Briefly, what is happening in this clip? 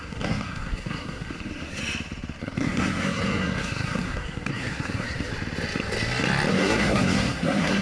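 Dirt bike engine heard from the rider's helmet, revving up and down as the rider works the throttle.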